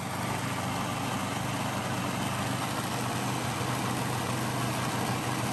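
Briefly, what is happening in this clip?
Electric food processor running, blending onions, herbs, garlic, lemon, spices and olive oil into a marinade: a steady motor hum under loud chopping noise.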